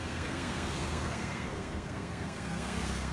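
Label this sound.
vehicle engine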